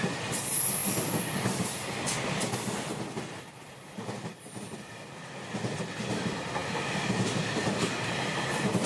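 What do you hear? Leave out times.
A long container freight train rolling past close by, its wagons' wheels rumbling and clattering steadily over the track joints.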